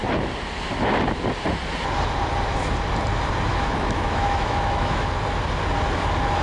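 Large car ferry's engine rumbling under way, with wind on the deck microphone. About one and a half seconds in, the low rumble strengthens and a steady, even hum joins it and holds.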